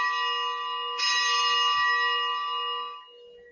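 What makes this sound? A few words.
bell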